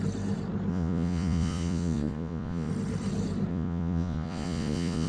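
Boat engine idling with a steady low hum, and one short sharp click a little past one and a half seconds in.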